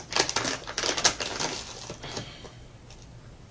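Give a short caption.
Dry crackling and rustling of loose pipe tobacco being pinched and pressed into a pipe bowl. It comes in two bursts of quick clicks.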